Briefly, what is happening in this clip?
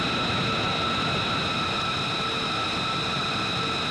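Jet engines of a B-2 Spirit bomber idling: a steady rushing roar with a high, unchanging whine over it.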